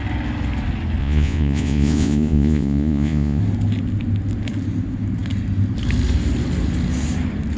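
A steady low rumble that swells slightly about a second in, with a few faint clicks over it.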